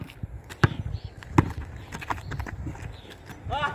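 A basketball being dribbled on asphalt: sharp bounces about every three-quarters of a second, then a short shout near the end.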